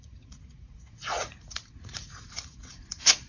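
Washi tape being peeled from its roll and torn by hand, with faint crackles and a soft peel sound about a second in. A single sharp click comes near the end.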